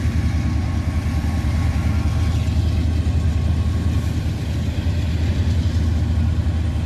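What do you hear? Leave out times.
Diesel-electric freight locomotives running at idle or low throttle: a steady, loud low engine rumble that holds even throughout.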